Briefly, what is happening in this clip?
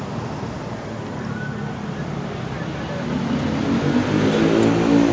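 Street traffic.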